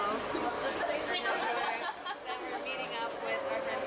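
Several people's voices chattering excitedly over one another, with no clear words.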